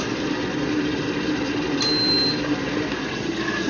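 Electric tea kettle with its water at the boil, a steady bubbling hiss. A sharp click comes right at the start, and a short high beep about two seconds in.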